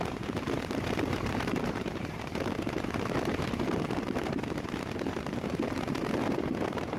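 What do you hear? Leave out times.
Wind and road noise of a moving vehicle.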